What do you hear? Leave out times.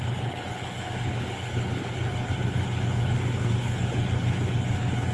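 Heavy diesel engine running at a steady idle, a low even hum.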